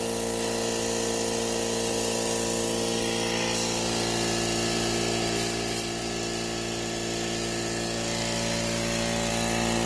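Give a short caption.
Central Pneumatic 21-gallon, 2.5 hp air compressor running steadily with an even motor-and-pump hum, building tank pressure. The new reed valves are sealing and the cold start valve is no longer fluttering or leaking.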